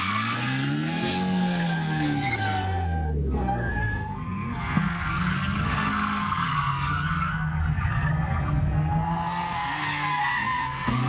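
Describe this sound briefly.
Drift cars sliding sideways on track: engines revving up and falling back again and again, with tyres squealing through the slides.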